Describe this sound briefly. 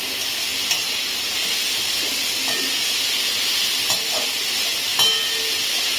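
Shredded vegetables sizzling steadily as they are stir-fried in a metal kadhai over a high gas flame, with a slotted metal spoon scraping and clinking against the pan now and then.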